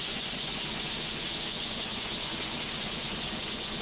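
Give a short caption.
Steady machine drone with a constant low hum: refrigeration machinery running to keep an ice-encased dinosaur frozen in its display case.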